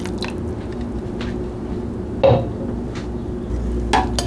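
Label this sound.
kitchenware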